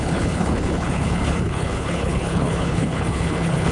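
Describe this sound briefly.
Motorbike engine running steadily while riding, its low engine note holding almost constant.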